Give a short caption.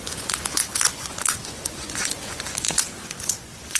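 Hamster gnawing a monkey nut: its teeth crack and tear the dry peanut shell in irregular sharp clicks and crackles, sometimes several close together, with short pauses between.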